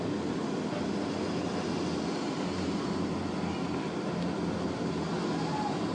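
Steady outdoor background noise, an even rush with a low hum under it and faint distant voices.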